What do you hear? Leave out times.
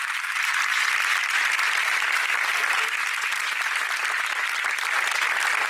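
A crowd applauding steadily, many people clapping at once.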